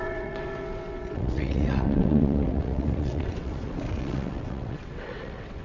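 A single church bell strike rings out at the start and is cut off abruptly after about a second and a half. A low rumble follows for most of the rest.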